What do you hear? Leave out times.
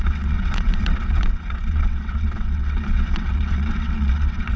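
Steady wind rumble on the microphone with tyre noise from a handbike rolling along asphalt, recorded from a camera mounted on the bike.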